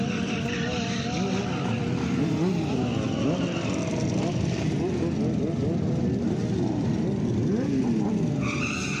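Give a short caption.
Many motorcycle engines revving up and down at once, overlapping.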